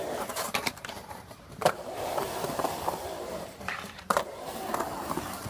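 Skateboard wheels rolling and carving on the concrete walls of a skatepark bowl, with a few sharp clacks of the board hitting the concrete, two of them loud, about two and four seconds in.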